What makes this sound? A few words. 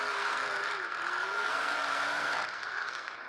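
race car engine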